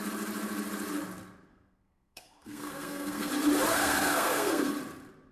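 ME1115 electric motor spinning its chain drive with a whine. It runs steadily for about two seconds and stops, then after a single click it spins up and back down, the whine rising and then falling in pitch.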